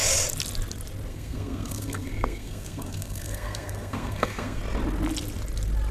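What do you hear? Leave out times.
A metal fork working through saucy Maggi instant noodles on a plate: wet squishing of the sauce-coated noodles, with a few sharp clinks of the fork against the plate, over a steady low hum.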